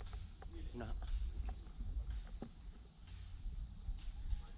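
Steady high-pitched drone of insects in the trees, with a low rumble underneath and a few faint clicks.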